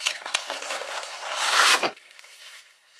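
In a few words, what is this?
kitchen knife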